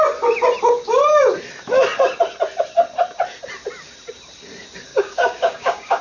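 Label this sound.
laughter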